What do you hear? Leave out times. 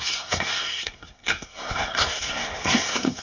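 Plastic Blu-ray case being handled and slid into its cardboard slipcover: a few sharp clicks of the plastic, and dry scraping of plastic against cardboard.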